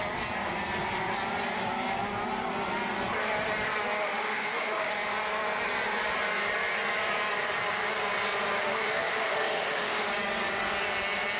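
Several racing kart engines running hard at once, a high, buzzing mix of engine notes whose pitches shift up and down as the karts go round the track.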